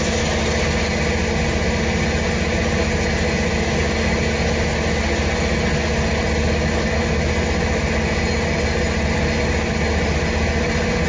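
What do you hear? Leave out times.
Heavy thunderstorm rain and wind heard through a window: a steady rushing noise over a constant low hum.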